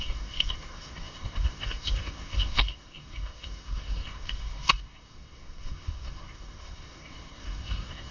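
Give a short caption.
Typing on a computer keyboard: irregular runs of keystrokes.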